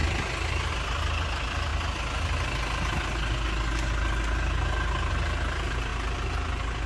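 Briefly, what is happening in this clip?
Hyundai Grand Starex van's engine idling steadily, a low continuous rumble.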